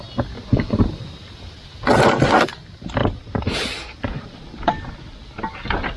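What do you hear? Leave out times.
Knocks, clunks and scrapes of gear being handled in a small plastic boat.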